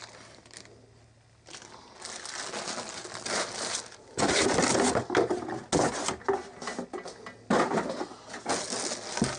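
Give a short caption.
Cardboard box and plastic wrapping rustling and crinkling as packaging is handled inside a shipping box.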